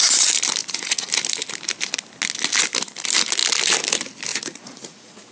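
Foil wrapper of a trading card pack crinkling and tearing as it is opened by hand. A dense run of crinkles comes at first, then scattered bursts, and it goes quiet near the end.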